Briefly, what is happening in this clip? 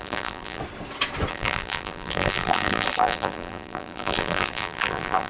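Scattered knocks, clanks and scrapes as a Bridgeport milling machine's table is slid off its ways and swung on an engine hoist chain.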